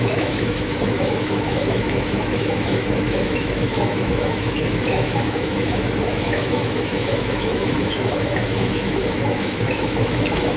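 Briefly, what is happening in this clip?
Steady running and trickling water from a reef aquarium's circulation, over a steady low hum, with faint small drips and clicks.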